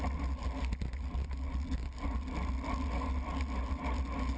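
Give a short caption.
Steady low rumble of wind and road vibration on a bicycle-mounted GoPro in its sealed waterproof case, riding on a wet road.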